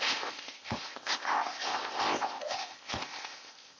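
A plastic carrier bag rustling in short bursts as a hand rummages through it, with two sharp clicks, about a second in and about three seconds in, from the metal coins and toy cars inside knocking together.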